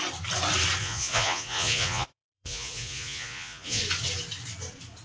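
A steel spoon stirring thin, watery curry in an aluminium pressure cooker pot: liquid sloshing with scattered clinks and scrapes of the spoon against the pot. The sound drops out completely for a moment a little over two seconds in.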